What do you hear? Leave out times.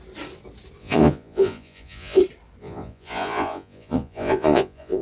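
Metal kettle and teapot being handled by the fire: irregular clinks and knocks of metal on metal and stone, a few ringing briefly.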